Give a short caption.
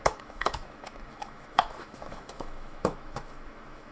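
Hands handling trading cards and their plastic packaging: a scattering of short, sharp clicks and rustles.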